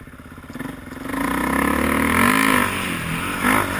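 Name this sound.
dirt bike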